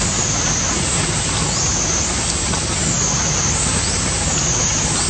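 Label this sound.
insects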